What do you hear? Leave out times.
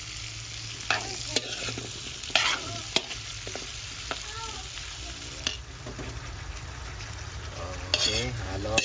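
Pork, string beans and squash sizzling in a wok, stirred and turned with a metal utensil, with frequent sharp clinks and scrapes of metal on the pan.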